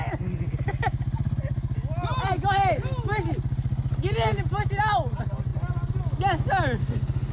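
ATV engine idling steadily with an even, low pulsing beat, with voices talking over it.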